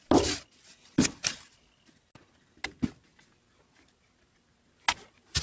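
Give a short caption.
One-handed trigger bar clamp being set on a glued wooden part and tightened: a series of sharp clicks and knocks.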